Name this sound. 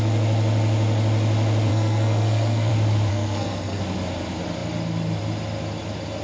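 truck engine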